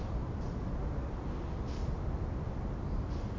Berlin Wall of Sound, Albrechts-Teerofen 120909
Germany